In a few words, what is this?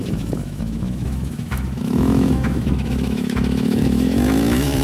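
dirt bike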